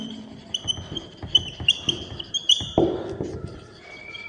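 Whiteboard marker squeaking against the board as words are written: a quick run of short, high squeaks for the first three seconds, then one longer, steady squeak near the end.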